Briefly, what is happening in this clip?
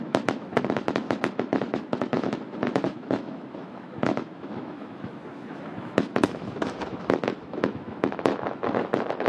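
Aerial fireworks launching and bursting.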